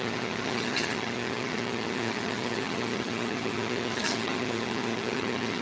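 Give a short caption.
Steady hum of an electric fan running, a constant drone with a few fixed tones over airy noise.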